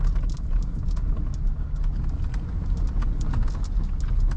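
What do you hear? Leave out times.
Ford Raptor's twin-turbo 3.5-litre EcoBoost V6 and running gear heard from inside the cab while driving over rough, muddy ground: a steady low drone with many small clicks and knocks.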